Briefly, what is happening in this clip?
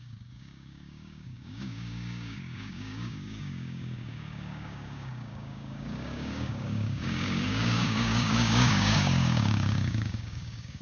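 Quad bike engine running and revving.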